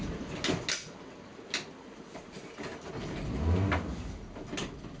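A boat engine dies right at the start, leaving a quieter stretch broken by several sharp clicks and knocks; it is running again near the end. The engine stalls when accelerated, the fault the owner is showing.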